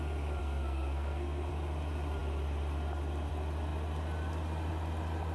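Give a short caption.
Bulldozer's diesel engine running under load, its pitch slowly rising and falling as the revs change, with a steady heavy low rumble throughout.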